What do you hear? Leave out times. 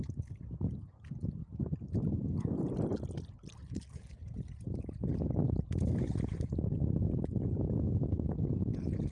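Sea water sloshing and splashing around a person standing chest-deep in it, uneven.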